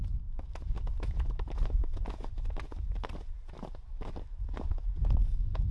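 Wind buffeting the microphone, a low rumble throughout, with a run of irregular sharp taps and clicks through the middle.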